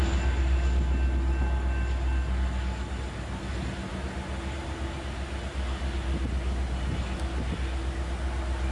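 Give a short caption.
Loaded BNSF coal train passing and moving off, a steady low rumble from its diesel locomotives and cars.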